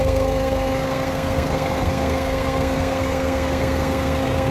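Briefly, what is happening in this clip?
Suzuki Alto VX 660cc three-cylinder engine idling steadily with the A/C compressor engaged, a smooth, even hum. There is no vibration or noise from the compressor, a sign the idle is holding now that the A/C is wired to the ECU.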